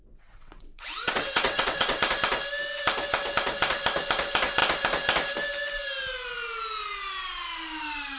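Flywheel motors of a 3D-printed Nerf Gryphon, a Stryfe-clone blaster, spinning up about half a second in and holding a steady whine while a rapid string of shots clatters out, then winding down in a long falling whine once the rev trigger is released, about five and a half seconds in.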